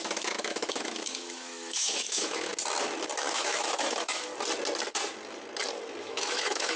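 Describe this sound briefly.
Beyblade spinning tops whirring and rattling on a plastic Beyblade stadium floor, with many sharp clashes as they strike each other and the walls. The clatter starts abruptly at the launch.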